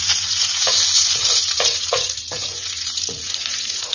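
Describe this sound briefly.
Curry powder and ginger sizzling in hot oil in a pan while a wooden spoon stirs and scrapes the pan bottom, the Jamaican step of 'burning' the curry.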